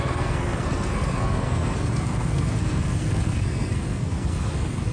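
Steady low engine rumble of street traffic, with no single vehicle passing clearly.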